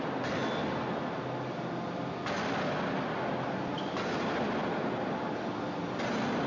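Hydraulic open-die forging hammer striking a red-hot billet: three heavy blows at uneven intervals, each with a short metallic ring, over a loud steady machinery noise.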